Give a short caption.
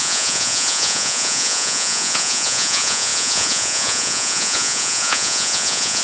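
Steady high-pitched drone of forest insects, with a few light knocks scattered through it.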